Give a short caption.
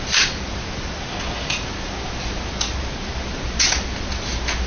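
About ten sharp clicks, irregularly spaced, as the legs of a small telescoping travel tripod are collapsed, the ball-detent locks snapping as each leg section is pushed in and slides home.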